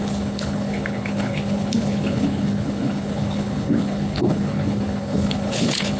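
Thin metal nail-art tool stirring thick gel paint in a small plastic jar: faint scraping with soft taps and small clicks, one louder tap about three-quarters of the way through and quicker clicks near the end. A steady low hum runs underneath.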